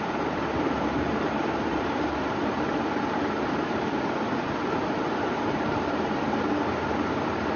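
Steady background hum and hiss with no distinct events.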